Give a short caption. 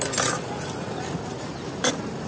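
Metal key blank being cut by hand with small steel files and chisels: scattered short scrapes and sharp clicks of tool on metal, in irregular bunches, over a steady hum of road traffic.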